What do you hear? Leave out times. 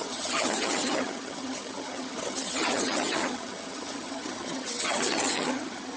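Cardboard partition assembly machine running in cycles.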